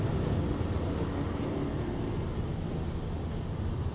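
Steady low rumble of motorbike and car engines in street traffic, easing slightly toward the end.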